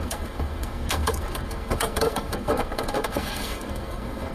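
Plastic clips of a Dell Inspiron 3475 all-in-one's back cover clicking and snapping as they are pried loose from the latches, a handful of sharp clicks over low handling rumble, thinning out after about three seconds.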